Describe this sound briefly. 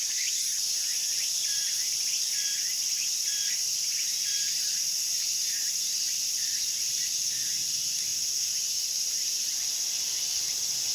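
Steady, high-pitched chorus of insects.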